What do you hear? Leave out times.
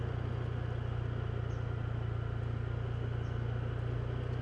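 Motorcycle engine running steadily under way.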